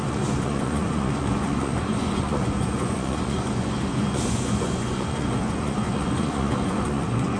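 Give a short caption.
Steady running noise of a train hauled by an SBB Re 420 electric locomotive.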